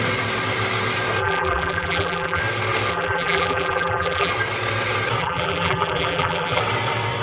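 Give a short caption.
A motor-driven machine running steadily with an even hum and whine.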